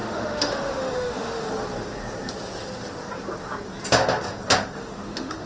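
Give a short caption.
Sharp knocks and clatter of kitchen tools and pans over steady background noise.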